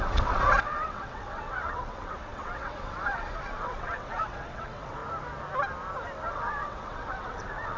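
A large flock of tundra swans and Canada geese calling continuously from the water: many overlapping honks and hoots at a distance. Wind buffets the microphone with a low rumble for the first second.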